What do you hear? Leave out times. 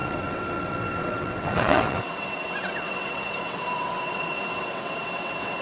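Pipe-elbow factory machinery running: steady mechanical noise with high-pitched electrical whines from the heating and forming equipment.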